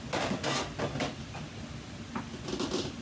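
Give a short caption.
Rummaging through stamp sets on a storage shelf.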